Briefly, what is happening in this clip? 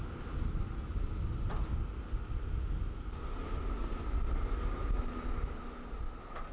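Heavy diesel road-construction machinery working, mainly motor graders: a low engine rumble with a steady high-pitched whine and scattered clanks.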